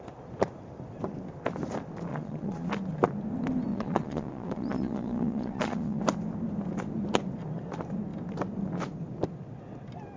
Patmos, Vagia, Griechenland - Fahne im Wind
Patmos, Greece